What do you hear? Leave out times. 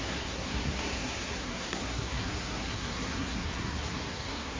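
Heavy typhoon rain falling steadily on a wet street and pavement, an even hiss that holds without let-up.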